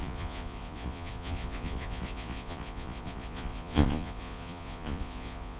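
Paper towel scrubbing back and forth over the metal base of a CPU heatsink to clean its contact surface, a fast steady run of rubbing strokes. One louder bump comes about two-thirds of the way through.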